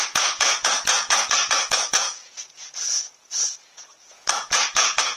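Hammer tapping on a flat steel plate laid over a lip seal, driving the seal evenly into a cast-iron Powerglide front pump housing. Quick sharp taps come about four a second, stop for about two seconds midway, then resume.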